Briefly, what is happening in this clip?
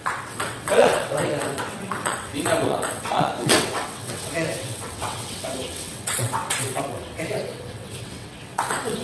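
Table tennis rallies: the ball clicks sharply off the paddles and bounces on the table in quick runs of hits.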